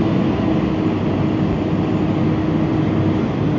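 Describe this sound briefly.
Front-loading garbage truck running.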